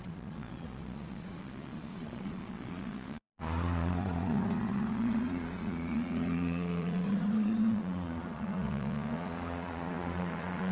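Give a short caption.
Cars accelerating away across a wet road. Their engines rev up through the gears, rising in pitch and dropping back at each shift.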